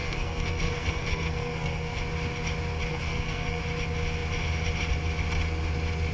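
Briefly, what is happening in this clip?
Outboard motor of a small aluminium boat running steadily under way, a constant drone over the rush of water and wind.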